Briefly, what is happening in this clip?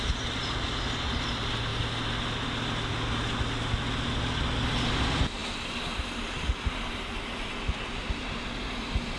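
Steam locomotive 60163 Tornado standing with steam hissing steadily.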